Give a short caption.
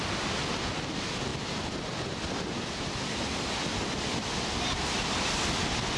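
Ocean surf breaking and washing up the shore, a steady rushing noise, with wind buffeting the microphone.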